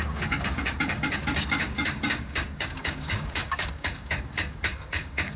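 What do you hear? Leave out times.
Rapid, continuous clicking from the starter circuit of a 1972 Impala's 468 big block as the key is held to start, over a low steady hum; the engine does not crank, which the owner puts down to a dead starter.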